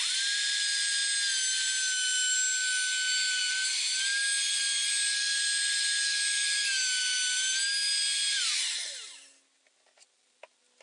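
Handheld electric router with a flush-trim bit running as it trims the edge of Formica laminate, a faint, steady high whine that dips slightly twice. It is switched off near the end and winds down in a falling whine, followed by a few faint clicks.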